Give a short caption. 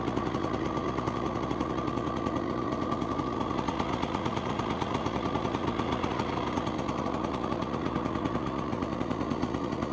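1987 Suzuki RM125's single-cylinder two-stroke engine running steadily under the rider.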